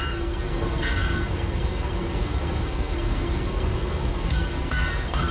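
Blacksmith's hammer striking hot iron on an anvil, each blow ringing with a bright metallic tone. One blow, a light tap about a second in, a pause of about three seconds, then four blows about half a second apart near the end, over a steady low hum.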